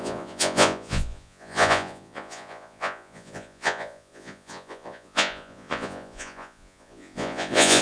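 Steel breaker-panel cover being handled: scattered metal clicks and knocks as its screws are taken out, then a longer scrape near the end as the sheet-metal cover is moved.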